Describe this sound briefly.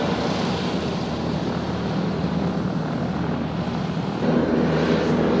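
Boeing 747-8i jetliner's four GEnx turbofan engines running at taxi power as the plane taxis and turns.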